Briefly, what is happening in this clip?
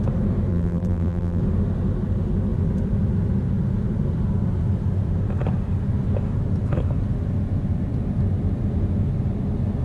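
Steady low road and engine rumble inside a moving car's cabin, with a few faint ticks.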